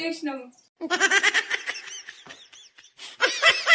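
High-pitched laughter in two stretches, with a line of speech just before it at the start.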